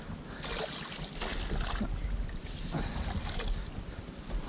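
Wind rumbling on the microphone, with a handful of short knocks and clatters from gear being handled on a boat as a landing net is put over the side.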